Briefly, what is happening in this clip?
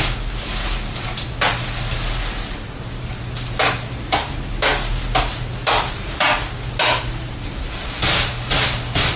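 Rapid strikes against a hanging practice dummy during a knife-fighting drill.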